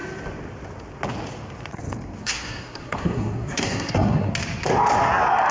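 Kendo bout on a wooden gym floor: a short shout at the start, then several sharp knocks from stamping bare feet and bamboo shinai. About four and a half seconds in, a sudden loud burst of kiai shouting and applause begins and keeps going.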